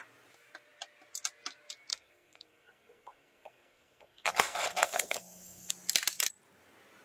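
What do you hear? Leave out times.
Kitchen prep sounds on glassware: white chocolate chips clattering into a glass bowl, scattered clinks and taps of glass bowls and utensils, and water sloshing as something is washed in a glass bowl.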